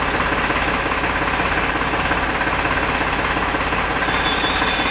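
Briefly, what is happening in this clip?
Powertrac Euro 50 tractor's three-cylinder diesel engine running steadily while the hydraulic three-point lift raises the lower link arms.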